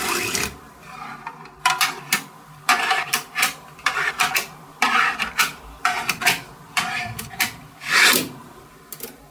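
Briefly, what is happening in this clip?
Small magnetic balls clicking and clacking as blocks and rows of them are snapped together and pressed onto the structure, in quick irregular clusters.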